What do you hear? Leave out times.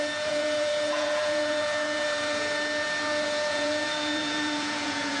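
Three-spindle CNC router running as it engraves a wooden board: a steady machine whine made of several held tones over a pulsing hum.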